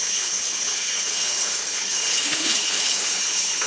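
A steady rushing hiss with a thin, steady high whine over it, and a brief, slightly louder rustle a little past halfway.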